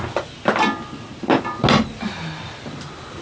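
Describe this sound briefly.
Large metal cooking pot and its lid clanking as the pot is lifted off the stove and set down on the floor: a string of knocks with brief metallic ringing.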